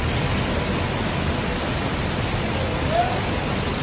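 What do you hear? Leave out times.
Rain falling steadily, an even hiss, with traffic on wet roads beneath it.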